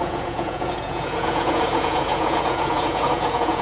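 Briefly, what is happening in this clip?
HO scale model train running slowly: a steady mechanical hum with several held tones and rail noise as a loaded wood-chip car rolls along the track.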